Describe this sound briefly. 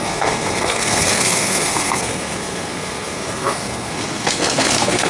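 Downhill mountain bike tyres crunching and skidding over rock and loose gravel, with rattles and knocks from the bike.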